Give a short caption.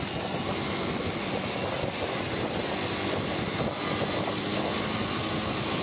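Yamaha motorcycle engine running steadily at a light cruise, about 40 km/h, heard from the rider's seat, with road and wind noise mixed in.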